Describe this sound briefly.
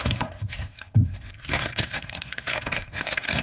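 Baking paper crinkling and rustling as hands fold and crease it around a cardboard box, in irregular bursts with brief pauses.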